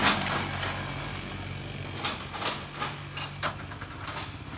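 A motor vehicle engine running with a steady low hum, with several sharp clicks in the second half.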